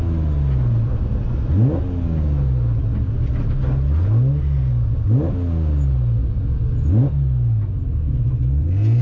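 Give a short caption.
Inside the cabin of a BMW Compact M3 rally car at stage pace: its straight-six engine climbs in pitch and drops back over and over as it accelerates and changes gear, with several sharp, quick rises in revs.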